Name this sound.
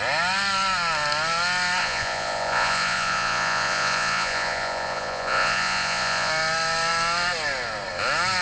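chainsaw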